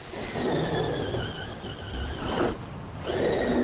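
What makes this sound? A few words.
electric drill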